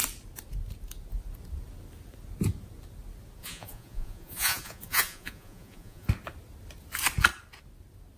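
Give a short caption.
Soft modelling clay being pressed and peeled out of a butterfly-shaped plastic tray: scattered, irregular small clicks and crackles of the clay and the thin plastic under the fingers.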